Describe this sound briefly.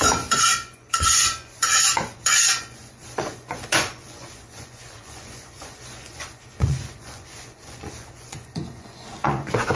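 Rolling pin rolling out paratha dough on a hard board.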